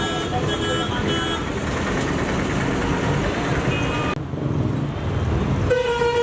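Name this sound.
traffic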